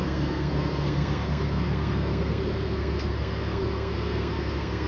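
Steady low engine rumble with a faint hum, heard inside the cabin of a boat under tow.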